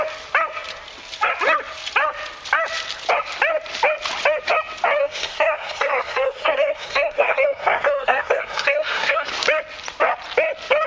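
Beagles giving tongue while running a scent trail: a steady stream of quick, short barks, about two or three a second, each rising and falling in pitch.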